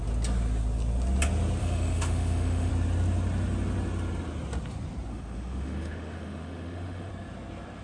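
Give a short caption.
Pickup-based tow truck pulling away with a car on its wheel-lift.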